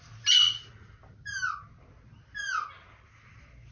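A bird calling three times: a loud, harsh call about half a second in, then two shorter calls that fall in pitch, about a second apart.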